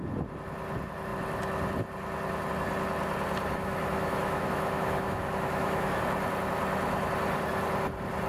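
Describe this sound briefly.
Mercedes-Benz 2429 truck's diesel engine running steadily, driving the Schwing concrete pump's hydraulics as the boom unfolds. The engine note and a hydraulic hum shift a few times as the load changes.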